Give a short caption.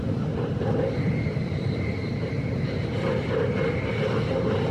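Tsukuba Express electric train running at speed, heard from the driver's cab and sped up to double speed.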